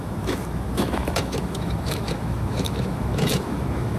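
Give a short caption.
Railroad crossing bells ringing faintly in the distance, heard as scattered light metallic ticks over a low, steady rumble.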